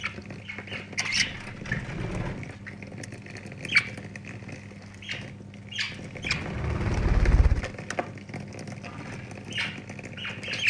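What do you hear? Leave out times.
Budgerigars bathing under a thin running stream of water, their wet wings flapping and splashing in short bouts.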